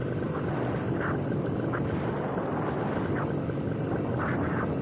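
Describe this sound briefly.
Paramotor engine and propeller running steadily in flight, mixed with wind rushing over the microphone.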